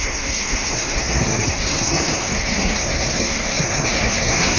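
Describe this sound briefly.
Sea surf breaking on a beach, a steady rushing wash, with wind buffeting the microphone in irregular low rumbles.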